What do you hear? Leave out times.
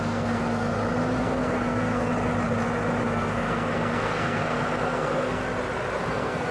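Caterpillar excavator's diesel engine running steadily while the machine digs.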